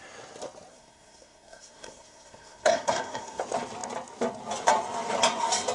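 Tin cans standing in an aluminium pie pan clinking and scraping as they are set onto a metal oven rack. Quiet at first, then a sharp knock about three seconds in and a run of metallic clatter and short rings.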